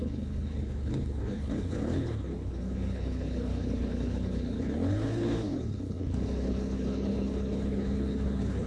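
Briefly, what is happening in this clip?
Can-Am ATV engine heard from the rider's seat while riding, its revs rising and falling unevenly.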